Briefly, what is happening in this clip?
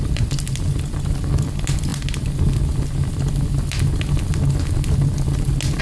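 Wood fire crackling in a fireplace: a steady low rumble of flames under frequent small snaps.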